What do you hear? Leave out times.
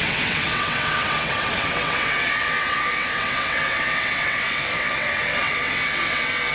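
DKP6 double-blade circular sawmill running, its two perpendicular saw blades spinning with a loud, steady whine.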